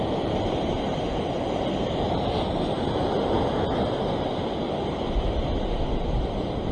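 Ocean surf breaking and washing over rock ledges: a steady rush of churning white water.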